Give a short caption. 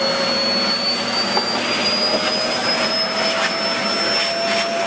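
Vacuum cleaner running with a steady high whine, with scattered ticks and scrapes as its nozzle sucks dust off a fiberglass motorcycle fender.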